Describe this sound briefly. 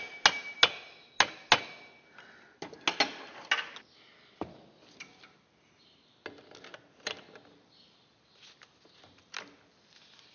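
Screwdriver clicking and tapping against a Husqvarna chainsaw's centrifugal clutch as new clutch springs are worked into place.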